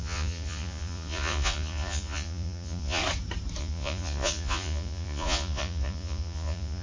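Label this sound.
tape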